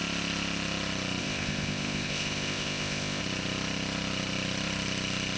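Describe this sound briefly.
The small engine of a power pest-control sprayer running steadily.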